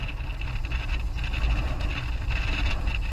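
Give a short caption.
Onboard ride sound of a 2001 BMW F650GS Dakar: its single-cylinder engine running steadily under heavy wind buffeting on the camera microphone.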